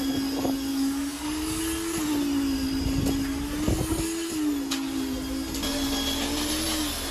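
A motor running with a steady hum that sags and rises in pitch as its load changes, over scattered knocks and clatter.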